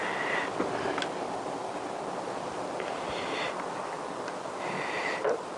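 A steady rushing background noise with a few light clicks and taps of handling the opened-up chainsaw.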